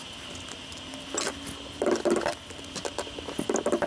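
Workbench handling noises: short clusters of clicks and rattles as wooden knife-handle scales and small parts are picked up and set down, once about one and a half seconds in, loudest around two seconds, and again near the end.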